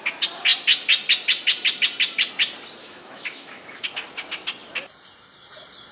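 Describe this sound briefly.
Streak-eared bulbul calling.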